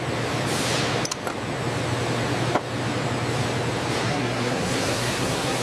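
Steady loud hiss with a low hum underneath, broken by a couple of sharp clicks about a second and nearly three seconds in, like tools on the rifle being assembled.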